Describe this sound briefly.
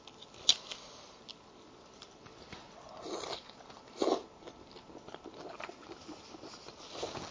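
Close-up eating sounds of cooked spiny lobster: wet chewing and biting of the meat, with irregular sharp clicks and crackles as it is bitten and pulled from the shell.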